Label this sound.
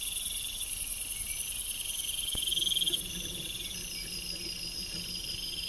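insects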